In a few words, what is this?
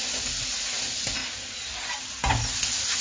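frying paratha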